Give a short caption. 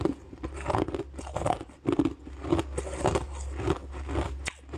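A person biting and chewing chunks of white ice.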